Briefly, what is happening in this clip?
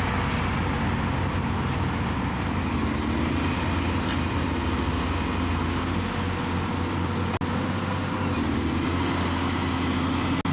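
Diesel engine of a four-axle Mercedes-Benz dump truck running as the truck drives across the site.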